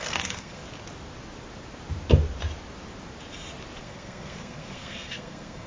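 A cotton steaming cloth rustles and scrapes as it is handled in a steamer basket. There is one dull thump a little under two and a half seconds in, followed by a lighter knock, and faint rustles come later.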